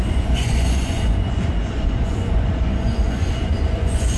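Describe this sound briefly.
Pacific Surfliner bilevel passenger cars rolling past as the train departs the station.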